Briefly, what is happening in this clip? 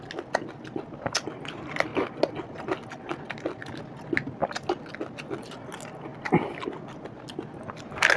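Pani puri being eaten close to the microphone: hollow fried puris cracked and crunched, with wet chewing.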